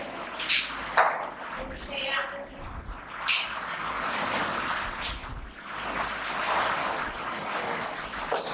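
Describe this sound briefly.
Indistinct murmur of several voices in a room, with no clear single speaker, broken by a few short, sharp hissy noises.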